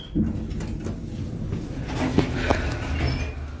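Dover elevator (Sterling modernization): a short high beep as the basement button is pressed, then the sliding car doors and car machinery, with a few sharp clicks over a steady low hum.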